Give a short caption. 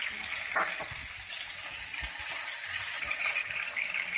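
Onions and tomatoes sizzling in hot oil in a wok while a metal slotted spoon stirs them.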